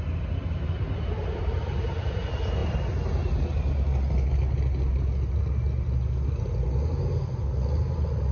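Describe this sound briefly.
Car engines with loud exhausts driving past one after another.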